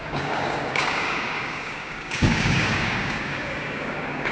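Ice hockey play in an indoor rink: a few sharp clacks of stick and puck, and one heavy thud about two and a half seconds in, the loudest sound, typical of the puck or a player hitting the boards.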